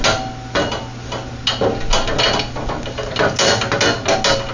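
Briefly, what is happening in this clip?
Irregular clinks, knocks and taps of the sheet-steel parts and loose bolts of a US General 5-drawer tool cart being handled and fitted together, some knocks ringing briefly.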